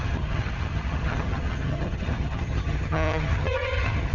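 Steady low rumble of a bus running, with a vehicle horn sounding twice about three seconds in: two short blasts at different pitches.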